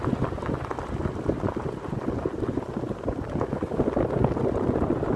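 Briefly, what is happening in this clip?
Car tyres rolling over a loose gravel road: a dense, steady crackle of stones popping and crunching under the tyres.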